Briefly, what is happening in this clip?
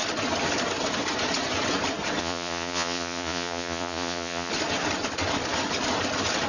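Front-loading washing machine spinning with a badly unbalanced drum: the whole cabinet shakes and rattles with a loud, fast, continuous clatter of knocks, steady throughout.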